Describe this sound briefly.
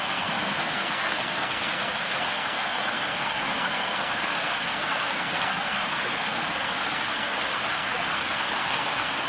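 Small rocky forest stream running steadily, a continuous rushing of shallow water over stones.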